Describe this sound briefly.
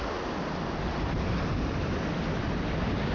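Wind buffeting the microphone with a steady, rumbling noise, over the wash of small waves breaking on the beach.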